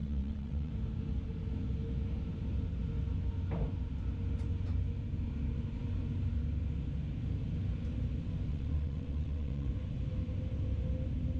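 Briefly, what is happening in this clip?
Diesel multiple unit running along the line, heard from the driver's cab: a steady low rumble of engine and wheels on the track.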